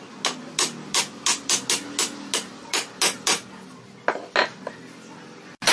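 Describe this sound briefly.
Hammer blows on steel, driving a ball bearing and its collar down onto an angle grinder's shaft in a vise.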